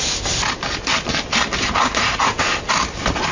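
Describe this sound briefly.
Paper rustling and rubbing as sheets are handled and paper templates are laid and pressed down onto a thin wooden board, in scattered spells with a few light taps.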